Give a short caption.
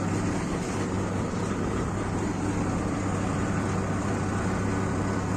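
Sonalika Sikandar tractor's diesel engine running steadily under way, heard up close from the driver's seat.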